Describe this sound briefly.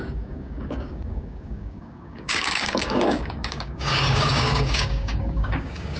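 Parchment paper rustling and crinkling in several short bursts while a tray of eggplant slices is handled at the oven.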